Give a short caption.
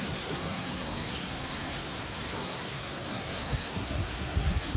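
Small birds chirping, many short high calls scattered throughout, over a steady outdoor hiss.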